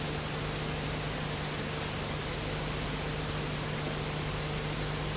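Steady hiss with a constant low hum and no distinct events, the background noise of an old, worn video recording.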